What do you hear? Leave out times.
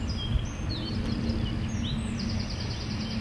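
Birds chirping and singing over a low rumble from S&D 7F 2-8-0 steam locomotive 53808 and its train, drawing in slowly.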